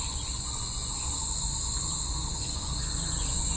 Xiaopingding, 淡水區, New Taipei City - Frog calls and Insect sounds
Frog calls, Birds singing, Insect sounds, Binaural recordings, Sony PCM D50 + Soundman OKM II
New Taipei City, Taiwan